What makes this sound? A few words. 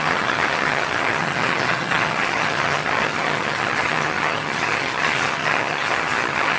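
audience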